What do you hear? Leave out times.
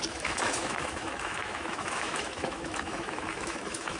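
Specialized Stumpjumper mountain bike riding fast along dirt singletrack: tyres rolling and crunching over dirt, leaves and roots, the bike rattling, with many sharp clicks and knocks and a steady hum.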